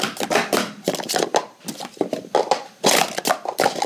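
Plastic sport-stacking cups being stacked and unstacked at speed on a mat: quick runs of clattering plastic clacks, with a brief lull near the middle.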